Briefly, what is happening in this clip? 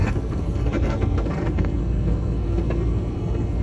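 Semi truck under way, its engine and road noise giving a deep, steady drone heard from inside the cab.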